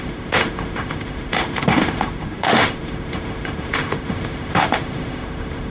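Plastic DVD cases being handled: a sharp click right at the start, then scattered knocks and clacks at irregular times as cases are moved and picked up.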